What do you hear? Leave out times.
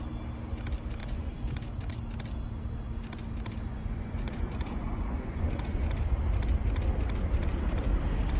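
Steady traffic noise from a busy multi-lane road. Over it.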